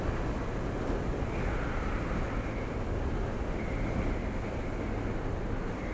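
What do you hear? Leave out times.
Honda Grom's 124 cc single-cylinder engine running hard at around 60 mph in fifth gear, under steady heavy wind noise on the helmet microphone.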